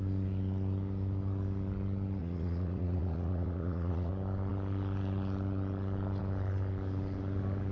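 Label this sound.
engine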